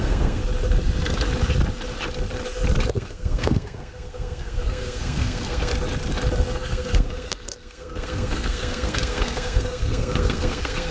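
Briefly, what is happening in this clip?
Mountain bike ridden over rocky dirt singletrack: tyres crunching over dirt and stones and the bike rattling over bumps, with wind buffeting the camera microphone.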